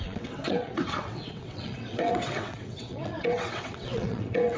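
A steel spoon stirring a cooked potato-and-vegetable mix in a large steel pot. The spoon clinks sharply against the pot every second or so, and each clink rings briefly.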